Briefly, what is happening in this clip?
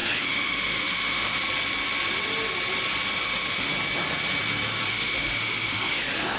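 CNC lathe running a machining cycle.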